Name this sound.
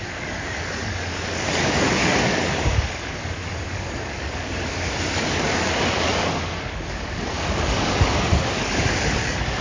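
lake waves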